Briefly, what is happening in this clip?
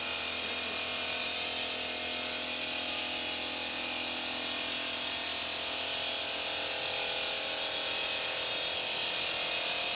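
Bridge saw's water-cooled circular cutting disc running steadily through a stone slab: a continuous high grinding hiss of the cut over a steady motor hum.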